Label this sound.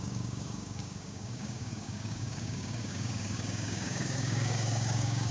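engine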